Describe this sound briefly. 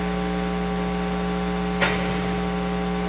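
Steady electrical mains hum with a stack of even overtones.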